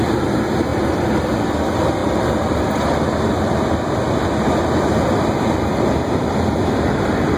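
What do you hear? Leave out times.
Strong wind blowing hard in a loud, steady rush that hardly lets up.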